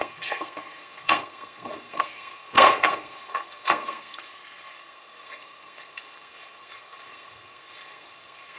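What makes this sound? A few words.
pulley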